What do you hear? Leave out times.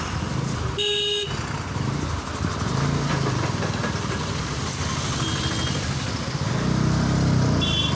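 Riding a motorcycle through dense road traffic: steady engine and wind rumble.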